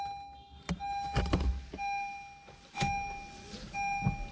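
A car's warning chime beeping steadily about once a second, one clear tone per beep, while the windscreen wipers sweep across the wet glass with a few dull thumps.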